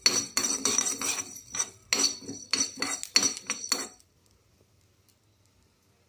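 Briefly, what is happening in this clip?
A steel spoon stirring coriander and cumin seeds as they dry-roast in a metal kadai.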